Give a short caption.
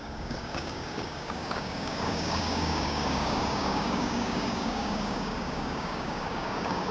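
Road traffic on a city street: cars driving past.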